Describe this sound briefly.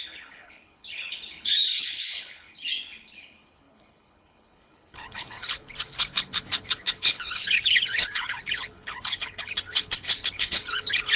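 Budgerigars calling.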